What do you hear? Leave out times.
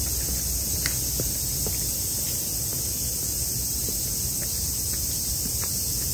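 Outdoor ambience dominated by a steady, high-pitched insect chorus, over a low background rumble.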